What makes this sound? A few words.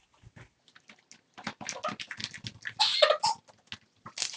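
slime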